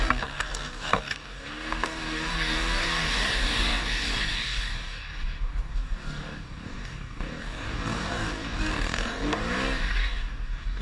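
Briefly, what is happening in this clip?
Motocross bike engine being ridden hard on a dirt track, its pitch climbing and falling again and again as the throttle is opened and closed through the gears.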